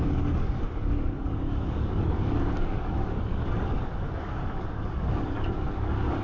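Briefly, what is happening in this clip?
Motorcycle engine droning steadily at highway cruising speed, mixed with heavy wind rush on the microphone.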